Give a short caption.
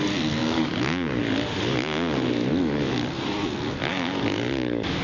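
Several four-stroke supercross dirt bikes revving hard on the track. The engine pitch rises and falls repeatedly as the riders shift and back off, with more than one bike heard at once.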